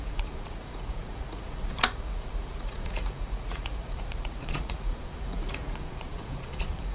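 Computer keyboard and mouse clicks from working in Blender: scattered, irregular keystrokes, the loudest one about one and a half seconds in, over a faint low hum.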